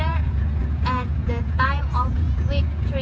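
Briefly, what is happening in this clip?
A young woman speaking in short phrases that the recogniser did not catch, over a steady low rumble.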